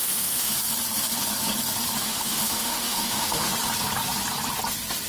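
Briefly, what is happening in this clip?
Tap water running into a metal bowl of rice in a stainless steel sink as the rice is rinsed.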